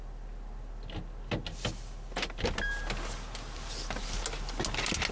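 Irregular sharp pops and cracks, a few at first and then coming thick and fast near the end: small ground fireworks or firecrackers going off, heard from inside a parked car.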